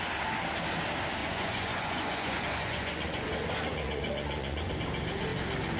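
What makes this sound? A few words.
waves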